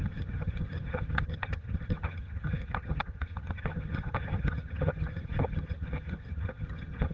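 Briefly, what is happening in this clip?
Handling noise from a GoPro camera strapped to a walking dog's back: the housing and mount rub and knock against the curly fur and harness with every step, over a low rumble of wind on the microphone.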